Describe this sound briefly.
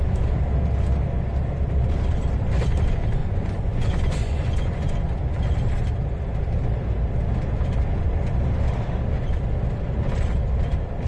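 Road and engine rumble heard from inside a vehicle's cabin while driving on a highway, with cabin rattles and creaks and occasional knocks.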